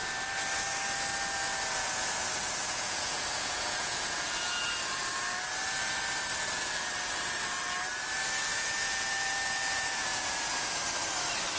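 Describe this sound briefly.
Dolmar corded electric chainsaw running continuously while hollowing out a log, its motor whine dipping and recovering in pitch over and over as the chain bites into the wood.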